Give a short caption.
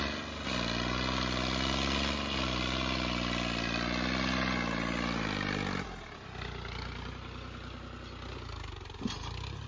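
John Deere 5039 tractor's three-cylinder diesel engine revving hard under load, its pitch rising and falling again and again.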